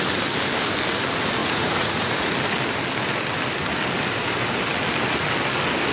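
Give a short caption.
Floodwater rushing through a swollen river channel.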